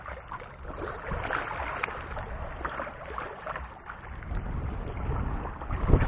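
Wind buffeting the microphone over small waves lapping and washing among shore rocks, with one louder low bump near the end.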